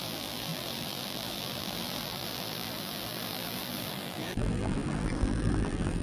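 Floodwater rushing over a low concrete check dam across a stream: a steady roar of white water. A little before four and a half seconds in, the sound cuts abruptly to louder low wind rumble on the microphone over the rushing water.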